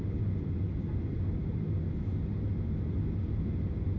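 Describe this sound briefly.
Jet airliner taxiing, heard from inside the cabin: a steady low rumble of the engines and the airframe rolling along the taxiway, with a faint steady whine above it.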